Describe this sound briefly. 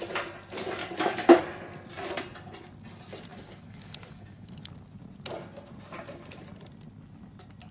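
Kitchen utensils knocking, clinking and scraping against cookware while steak is handled, with a few louder sharp knocks.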